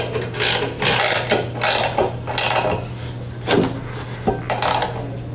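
Socket ratchet wrench clicking faintly in a series of short strokes, about two a second with a brief pause in the middle, as it tightens the mounting bolt through the snowblower's auger drive pulley.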